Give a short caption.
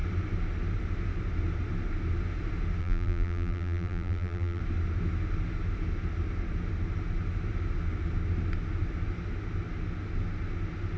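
Cessna 172's piston engine and propeller droning steadily, heard from inside the cockpit with airflow noise on final approach to landing.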